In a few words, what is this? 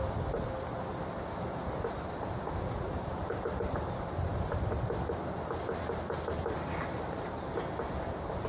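rustling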